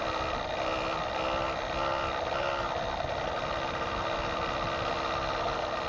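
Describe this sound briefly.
Small motorized-bicycle engine running under way.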